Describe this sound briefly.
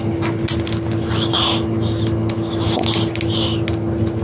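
Pak-A-Punch hand-operated key code cutter clicking and snapping as cuts are punched into a key blank: several sharp clicks spaced irregularly over a steady low hum.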